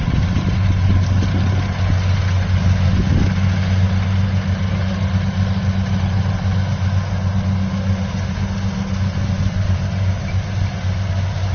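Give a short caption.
Engine of the harvesting machinery running steadily at a constant speed: an even low hum that neither rises nor falls.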